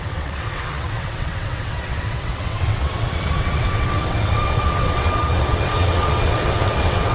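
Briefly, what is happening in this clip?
Four Rolls-Royce Trent 500 turbofans of an Airbus A340-500 spooling up to takeoff thrust.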